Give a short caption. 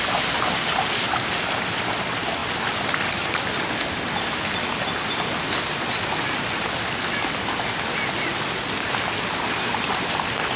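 Steady rain pattering on a flooded lawn.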